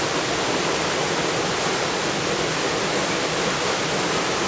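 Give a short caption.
Waterfall pouring and splashing onto rock close by.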